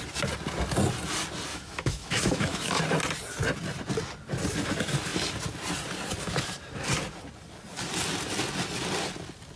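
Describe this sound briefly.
Hands rummaging through a cardboard box full of foam packing peanuts, with irregular rustling and crinkling of the peanuts and of clear plastic bags as the packed items are shifted and pulled out, broken by short pauses.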